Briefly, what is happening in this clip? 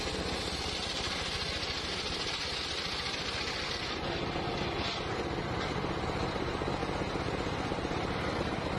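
Homemade circular sawmill running steadily, its large spinning blade ripping a big sengon (albizia) log lengthwise. A higher whine from the blade in the wood comes and goes with the cuts.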